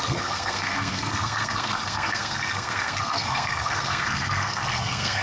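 Rice and chickpea pulao bubbling steadily in an open pot on the stove: the rice is at the simmer with its water almost absorbed, ready for the dum (steaming) stage.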